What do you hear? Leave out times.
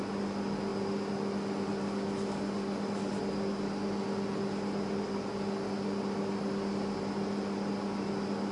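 Steady low electrical hum over a faint hiss: the room tone of an indoor space, with no other events.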